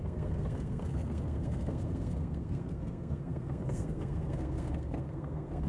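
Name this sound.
car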